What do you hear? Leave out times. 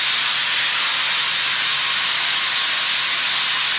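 Large vertical band sawmill with its CNC log carriage running: a loud, steady hiss of machinery.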